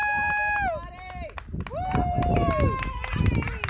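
High-pitched voices cheering in long held 'woo' shouts: one that carries on to about a second in and another about two seconds in, with scattered sharp claps.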